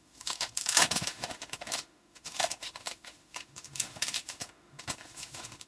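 Foil wrapper of a trading-card pack crinkling and tearing as it is peeled open, with dense crackling for the first two seconds. Scattered crinkles follow as the cards are slid out, then fade.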